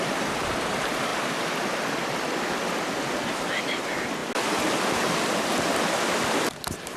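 A mountain river rushing over gravel, a steady wash of water noise. It jumps louder abruptly about four and a half seconds in, then falls away near the end to quieter sound with a few sharp clicks.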